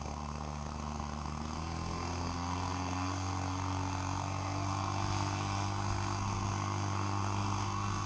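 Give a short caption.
A new model airplane engine being run in.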